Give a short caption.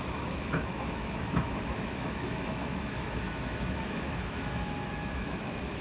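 Inside a Tobu limited express Kegon train running at speed: a steady rumble of wheels and running gear.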